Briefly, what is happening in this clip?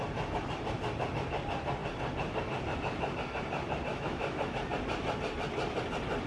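A train clattering steadily along its rails.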